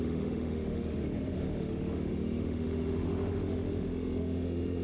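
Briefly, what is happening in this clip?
A motor vehicle's engine running continuously, its pitch dropping and climbing again several times as it revs.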